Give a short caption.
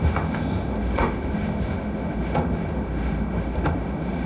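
Scattered sharp clicks and taps, a dozen or so at irregular intervals, of a screwdriver and metal screws being worked on the cylinder heads of a small portable air compressor, over a low steady background hum.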